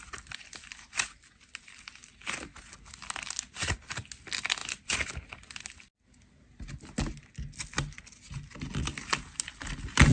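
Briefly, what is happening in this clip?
Dried plaster clay cracked and crumbled by hand: a dense, continuous run of crisp crackles and crunches.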